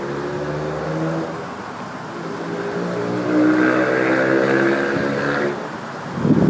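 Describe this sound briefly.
A motor vehicle engine running, its pitch drifting up and down.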